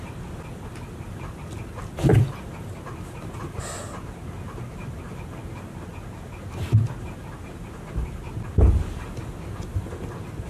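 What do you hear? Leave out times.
Cats moving about a cardboard box on a wooden floor: five scattered soft knocks and taps on the cardboard.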